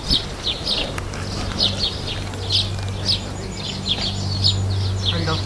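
Small bird singing, a string of short high chirps about two a second. A faint steady low hum comes in after about a second and a half and stops shortly before the end.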